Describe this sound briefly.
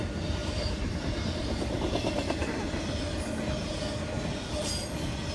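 Double-stack intermodal container freight train rolling past at close range.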